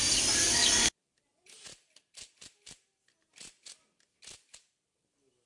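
A few faint, separate metallic clicks of a 10 mm socket and cordless driver working the clutch-holder bolts on a motorcycle clutch. Before them, about a second and a half of steady background hiss that cuts off suddenly.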